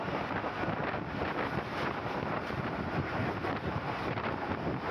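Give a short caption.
Passenger train running: a loud, steady rush of wheel and wind noise, with wind buffeting the microphone.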